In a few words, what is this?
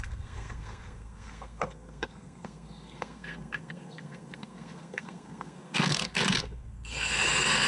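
impact wrench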